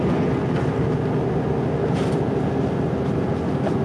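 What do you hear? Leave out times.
Steady drone of a semi-truck's diesel engine and tyre noise at motorway cruising speed, heard from inside the cab.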